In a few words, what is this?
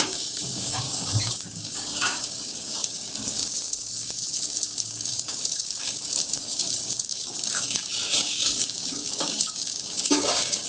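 frying flatbread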